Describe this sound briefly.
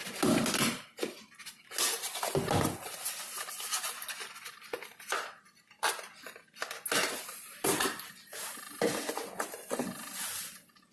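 Irregular handling noises: taps, clicks and rustling as a smartphone, its cardboard box and the packing items beside it are moved about and the SIM ejector pin is picked up.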